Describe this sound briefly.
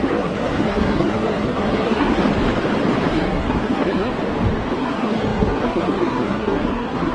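Shallow river rapids rushing steadily over rocks.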